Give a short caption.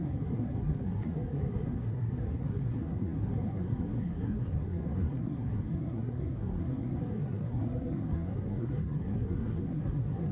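Steady cabin noise inside an Airbus A319 descending on approach: a loud, even rumble of the CFM56 engines and the air rushing past the fuselage, with a steady hum running through it.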